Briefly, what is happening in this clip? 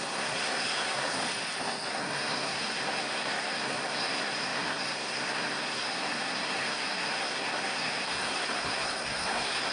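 Mini blowtorch burning with a steady hiss as its flame is played over dried-out electrolytic capacitors.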